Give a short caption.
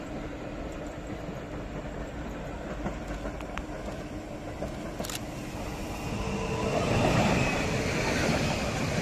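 Stadler FLIRT (PKP Intercity ED160) electric multiple unit passing along the platform track.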